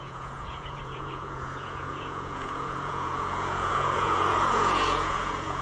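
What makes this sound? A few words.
motor vehicle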